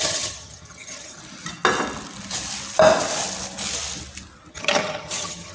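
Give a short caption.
Clear plastic bag rustling and crinkling as a camping cookware set's pots are slipped back into it.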